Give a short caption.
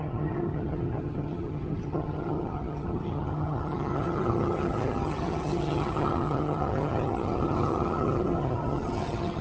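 A tram on wet street rails.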